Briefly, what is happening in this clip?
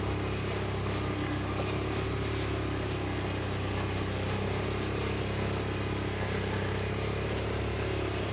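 ATV engines running steadily at low speed, an even motor hum.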